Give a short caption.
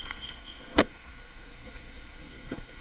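Chicken wings sizzling steadily as they fry.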